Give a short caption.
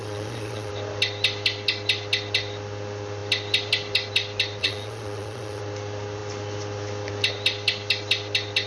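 Gecko chirping.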